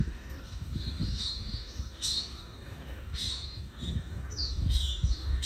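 A small songbird singing a quick series of short, high notes, each sliding downward, over a low rumble.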